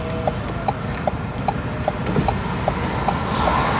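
A car's indicator clicking steadily, about two and a half clicks a second, over the low hum of the car idling at a standstill.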